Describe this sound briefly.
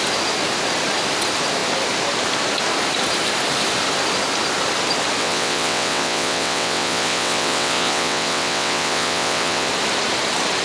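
Steady rush of flowing river water.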